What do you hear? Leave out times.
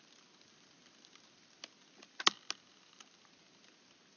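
Thin, thawing lake ice crackling as it shifts: scattered sharp clicks and pops.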